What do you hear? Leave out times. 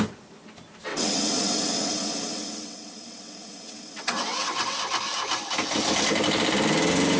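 Universal 5411 small two-cylinder marine diesel cranked on the starter.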